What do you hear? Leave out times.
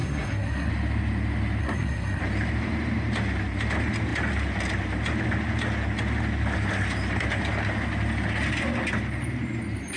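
Automated side-loader garbage truck working curbside carts.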